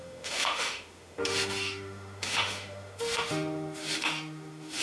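Kitchen knife slicing an onion into strips on a bamboo cutting board: a crisp cut and tap on the board about once a second, seven times.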